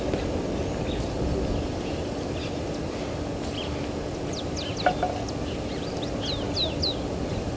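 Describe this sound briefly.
Waterhole ambience in the African bush.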